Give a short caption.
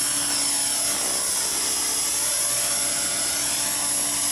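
Align T-Rex 550E electric RC helicopter flying aerobatics: a steady high whine from the electric motor and drivetrain over the rush of the rotor blades. The pitch glides up and down as the helicopter passes and turns.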